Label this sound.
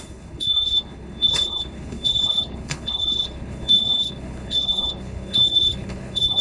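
warning beeper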